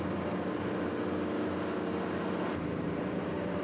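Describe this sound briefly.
Engine and road noise inside a car.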